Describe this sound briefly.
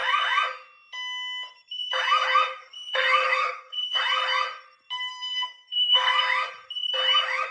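Several security alarm panels and their sirens sounding a fire alarm together in the three-pulse fire pattern.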